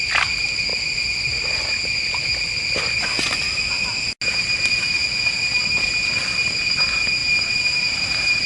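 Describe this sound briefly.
Steady high-pitched drone of forest insects, one unbroken tone with higher overtones, and a few faint clicks and rustles from handling underneath.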